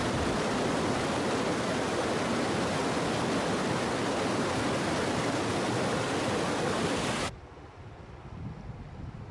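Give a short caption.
Whitewater rapids rushing over rocks in a loud, steady torrent.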